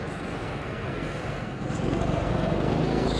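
Go-kart driving on an indoor track: a steady running noise with a low hum, growing louder a little past halfway through.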